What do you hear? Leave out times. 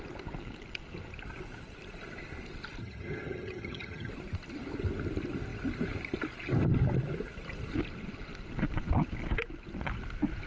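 Water gurgling and sloshing close to the camera, over a faint steady tone.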